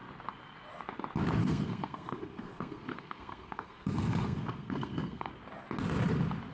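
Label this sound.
fireworks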